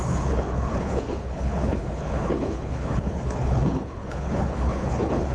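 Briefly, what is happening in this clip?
Interior of an AN8800-series diesel railcar running at speed: a steady low rumble of engine and wheels, with rhythmic clicks of the wheels over rail joints.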